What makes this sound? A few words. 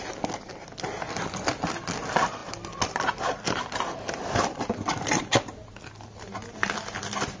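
packaging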